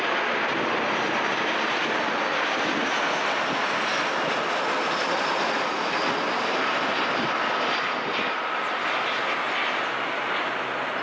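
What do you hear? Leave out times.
Jet airliner engines coming in to land.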